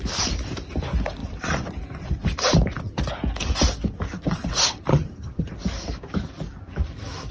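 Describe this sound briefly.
A puppy playing with a toy close by: irregular scuffles, rustles and soft knocks of paws and toy on carpet, in quick succession.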